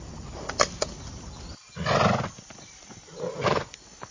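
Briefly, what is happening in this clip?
Horse giving two short, loud calls.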